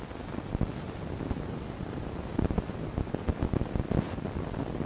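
Steady low hiss and rumble from a poor-quality built-in iPod microphone, with scattered clicks and knocks: one sharp knock about a second in and a run of them in the second half.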